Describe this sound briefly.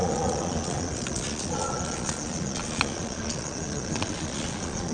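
Crickets or other night insects trilling steadily.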